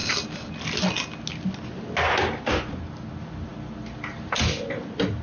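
Drawers of a medical supply cart being slid shut and pulled open: two short sliding noises close together about one and a half seconds in and a sharper knock near the end, with a few fainter handling clicks.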